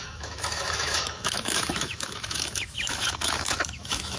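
Hen pecking feed from a plastic trough: a string of irregular sharp taps and clicks.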